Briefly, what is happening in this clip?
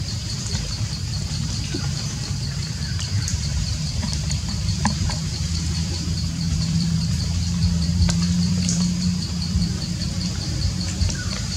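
Insects chirring in a steady, finely pulsing chorus, with scattered light crackles of dry leaves and twigs and a low background hum underneath.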